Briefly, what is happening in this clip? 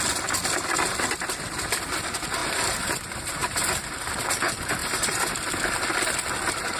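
Iceboat runners sliding over rough ice at speed.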